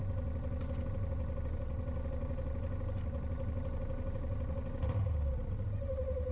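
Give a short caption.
2022 Honda Grom's 125 cc single-cylinder engine running on the move.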